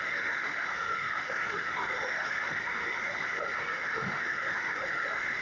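A steady, unbroken, high-pitched chorus of calling animals, dense and even throughout.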